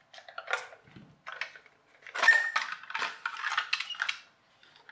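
Hard plastic clicking and clattering as the screwed-on body shell of a Golden Bear toy radio-controlled car is pulled off its plastic chassis: a few scattered clicks, then a denser, louder clatter from about two and a half seconds in.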